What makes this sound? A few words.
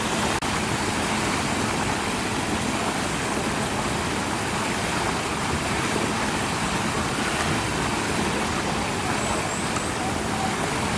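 background noise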